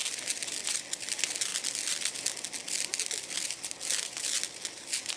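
Standard Fireworks Star Jet fountain firework burning: a steady hiss from its spark jet, peppered with dense, irregular crackles.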